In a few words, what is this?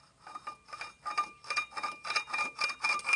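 brake parts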